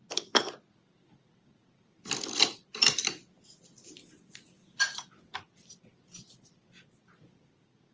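Art supplies being handled: two light clicks, then two short rattling rustles about two and a half and three seconds in, followed by scattered faint taps that die away.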